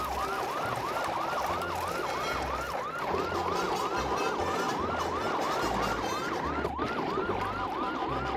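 An ambulance-style siren in a fast yelp, repeating rising sweeps about three times a second, over a low pulsing beat.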